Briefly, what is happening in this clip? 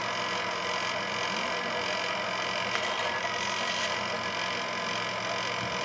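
Drill press running with a steady hum as its bit bores a hole through a metal block.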